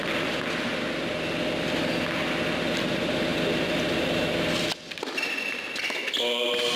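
A steady hum with several fixed tones, under which a tennis ball is bounced faintly a few times before a serve. The hum cuts off suddenly about four and a half seconds in. After that come sharp racket-on-ball hits and a brief voice as the point is played.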